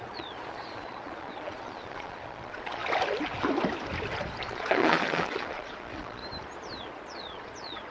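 Shallow river water sloshing and splashing as a man works a submerged can and his hands through it while wading, with two louder splashes about two and a half and four and a half seconds in.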